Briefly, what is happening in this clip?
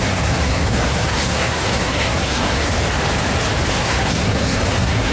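Steady rain falling on a tin roof.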